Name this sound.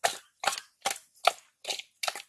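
food mixing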